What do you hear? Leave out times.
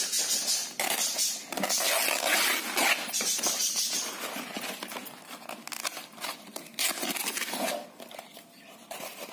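Old varnished painted canvas being ripped apart by hand.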